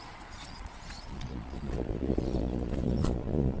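Handling noise on the camera's microphone: a rough, crackling rumble that builds from about a second in and grows louder as the camera is moved in close.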